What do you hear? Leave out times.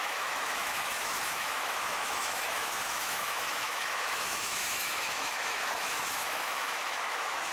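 Indian Railways WAP-7 electric locomotive and its long rake of passenger coaches passing at speed.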